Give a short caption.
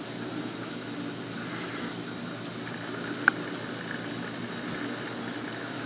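Blizzard wind blowing steadily, with wind-driven snow ticking and pattering in small scattered clusters.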